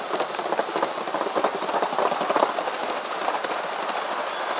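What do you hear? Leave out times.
Large-scale model trains running on the track, their wheels rolling and clicking rapidly over the rail joints.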